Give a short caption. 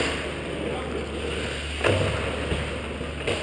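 Ice hockey skates carving and scraping across the ice.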